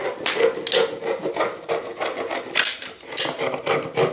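Caulking gun being squeezed to lay a bead of construction adhesive, its trigger and plunger clicking sharply four times.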